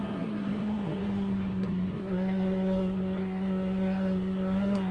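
Rally car engine heard from inside the car at speed. The engine note falls over the first two seconds, then picks up again, louder and holding a steady pitch.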